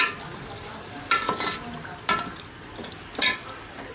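Metal ladle scraping and knocking against a metal cooking pot as boiled chickpeas are stirred and fried in masala: several sharp scrapes about a second apart over a faint sizzle.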